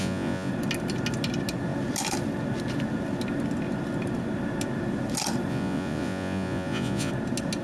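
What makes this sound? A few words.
lab items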